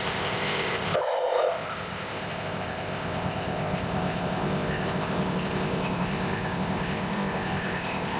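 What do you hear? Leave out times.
Virginia Railway Express commuter train close by, with a steady low engine drone throughout.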